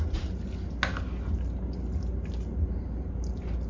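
Silicone spoon stirring and scraping cooked yellow rice in a pot, the rice starting to stick to the bottom; soft scrapes and scattered taps, the sharpest about a second in, over a steady low hum.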